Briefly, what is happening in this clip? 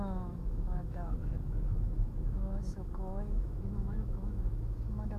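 Steady low road and engine rumble inside a moving car's cabin, with voices talking on and off.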